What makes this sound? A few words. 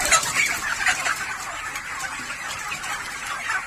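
chicken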